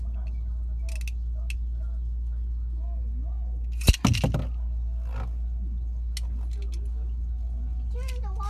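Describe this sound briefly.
Beyblade spinning tops launched into a plastic stadium.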